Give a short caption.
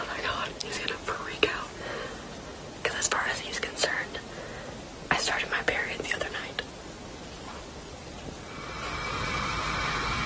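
A woman whispering quietly, in short phrases with pauses between them.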